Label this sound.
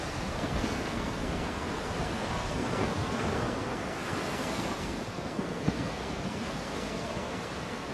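wind and water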